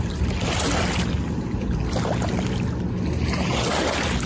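Low steady drone of a distant tour boat's motor across the lake, under wind that swells in gusts about a second in and again near the end.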